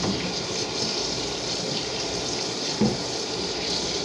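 Kitchen faucet running a steady stream of water into a sink. A sharp knock about three seconds in.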